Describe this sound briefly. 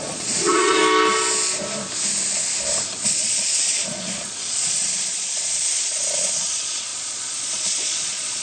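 Steam locomotive whistle blowing two long blasts, a chord of several tones.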